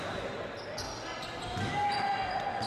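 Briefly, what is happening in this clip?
Indoor basketball game: players' and spectators' voices echoing in a gym hall, with a basketball bouncing on the hardwood court.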